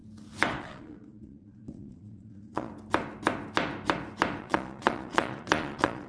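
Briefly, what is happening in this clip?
Kitchen knife slicing a peeled onion on a plastic cutting board.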